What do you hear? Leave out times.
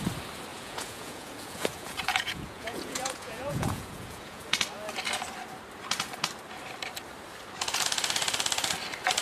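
Airsoft guns firing.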